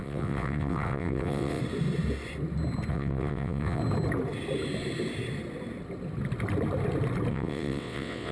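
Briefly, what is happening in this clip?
Scuba diver breathing underwater through a regulator.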